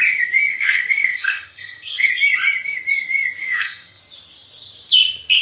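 Caged red-whiskered bulbul (jambul) singing: two runs of quick, rippling warbled notes, then a few short, sharp calls near the end.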